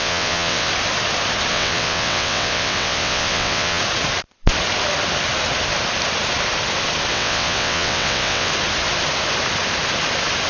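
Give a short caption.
Water of a landscaped rock waterfall pouring over stones into a pond, a steady rushing splash.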